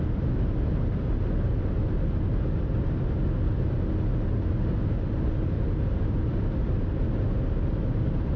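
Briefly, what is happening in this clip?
Steady drone of a BMW X6 xDrive45e plug-in hybrid heard from inside the cabin near its top speed: engine, tyre and wind noise, held in sixth gear as the car creeps from about 200 to nearly 250 km/h.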